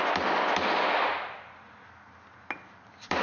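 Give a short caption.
A hammer taps a block of wood held over a needle bearing, driving the cold bearing into a heated scooter CVT rear driven pulley.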